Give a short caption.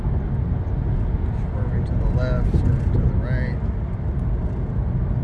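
Road and engine noise inside a moving car's cabin at highway speed: a steady low rumble, with a few brief voice sounds over it.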